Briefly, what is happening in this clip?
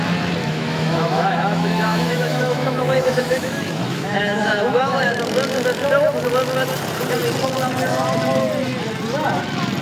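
Small 110cc four-stroke auto-clutch dirt bikes racing on a motocross track, their engines revving up and down in long rising and falling sweeps, with voices in the background.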